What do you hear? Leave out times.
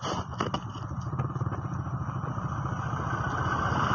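A car driving past close by on a concrete road.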